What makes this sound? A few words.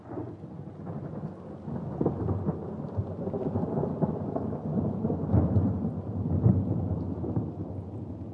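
thunder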